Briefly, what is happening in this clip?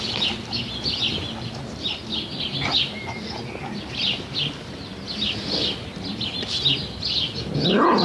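Dogs playing.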